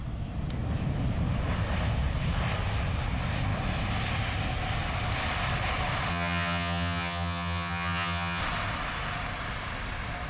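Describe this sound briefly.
Airbus A380's four jet engines passing close by on the runway.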